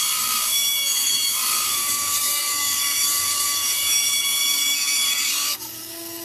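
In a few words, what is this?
rotary tool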